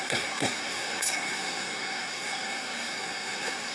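Sharp wooden knocks, three in quick succession and a fourth just over a second in, as stitching holes are punched through the leather with an awl against the log. Then a steady background hiss.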